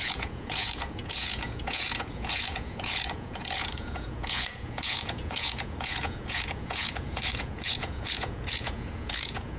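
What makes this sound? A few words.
ratchet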